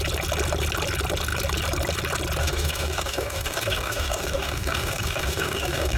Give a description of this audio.
A very small spring located into the beautiful forest called Meerdaalbos.